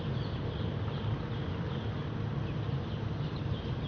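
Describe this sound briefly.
A mass of eight-day-old pullet chicks in cage batteries peeping continuously, many short high peeps overlapping, over a steady machine hum in the poultry house.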